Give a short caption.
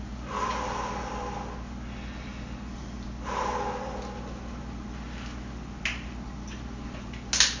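A man breathing hard after exercise.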